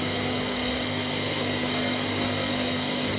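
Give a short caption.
Aquarium air pump running steadily to drive a sponge filter: an even electric hum with several held tones under a constant hiss.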